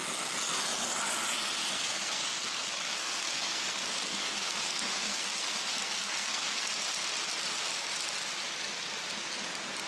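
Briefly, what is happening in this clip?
Model diesel locomotives and their wagons running along OO gauge track: a steady rushing run of motors and wheels on the rails.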